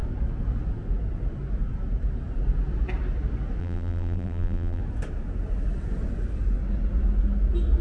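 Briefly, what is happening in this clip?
Steady low rumble of city street traffic, cars and buses passing on the road, with a few faint clicks.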